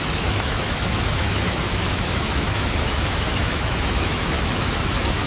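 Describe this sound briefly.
Heavy rain falling steadily on pavement and foliage: an even, unbroken hiss with a low rumble underneath.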